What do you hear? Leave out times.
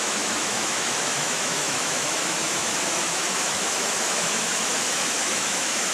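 Steady rush of water from a jungle waterfall and its stream.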